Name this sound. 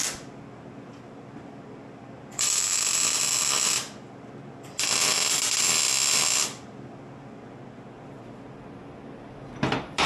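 welding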